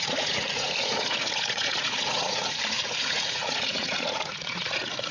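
A stream of water pouring into an aluminium basin full of lemons, splashing steadily as a hand stirs and rubs the fruit to rinse them.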